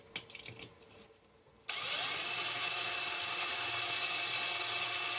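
A few light handling clicks, then about two seconds in a cordless drill starts with a short rising whine and runs steadily at full speed, its bit boring into a hollow plastic Christmas ornament.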